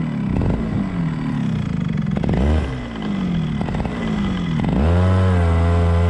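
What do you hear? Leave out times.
Two-stroke racing kart engine heard onboard, revving up and down: the pitch climbs on the straights and drops each time the throttle is lifted for a corner, over and over.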